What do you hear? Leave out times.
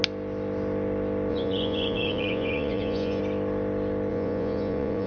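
Electric air pump of a Merkel Optima cold-smoke generator humming steadily on its full setting, blowing air into the wood-chip chamber.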